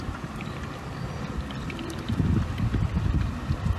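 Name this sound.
engine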